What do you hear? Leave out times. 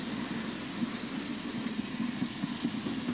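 Norfolk & Western 1218, a 2-6-6-4 articulated steam locomotive, blows its steam whistle: a brief toot.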